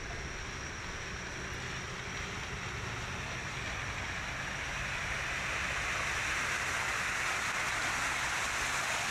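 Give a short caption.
Fountain jets splashing into their basin.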